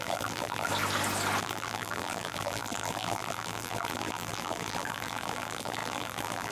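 Water in an aquarium tank trickling and dripping steadily, with many small splashes, over a steady low hum.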